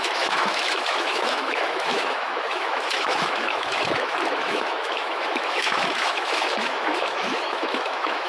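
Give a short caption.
Shallow gravel creek flowing steadily, with irregular splashes, gurgles and sharp gravel clacks as a PVC hand-pump dredge sucks up creek-bottom material and is emptied into a bucket.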